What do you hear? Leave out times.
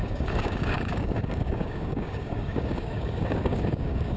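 Wind rumbling on a bike-mounted camera's microphone, mixed with tyre and road noise from a moving bicycle, growing louder as the bike picks up speed. A few short clicks and rattles come through along the way.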